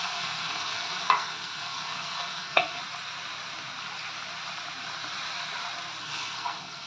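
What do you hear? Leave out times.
Water poured into a pan of hot, oil-roasted semolina, sizzling steadily and slowly dying down.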